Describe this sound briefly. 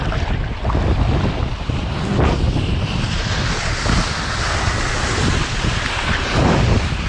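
Wind buffeting the action camera's microphone over the rushing spray of a kiteboard (Mday Play) planing and cutting across choppy sea water.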